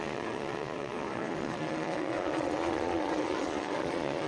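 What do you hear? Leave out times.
Super late model stock cars' V8 engines racing on a short oval track. Their pitch rises and falls in repeating waves as the cars accelerate down the straights and lift for the turns, getting louder and softer as they pass.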